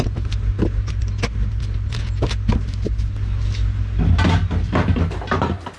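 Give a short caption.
Small plywood pieces knocking and clattering as they are handled and set down, over a steady low hum.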